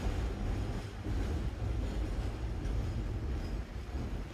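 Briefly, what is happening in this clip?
Hong Kong double-decker electric tram No. 120 running along street track, heard from its upper deck: a steady low rumble of motors and wheels with clacking over the rail joints.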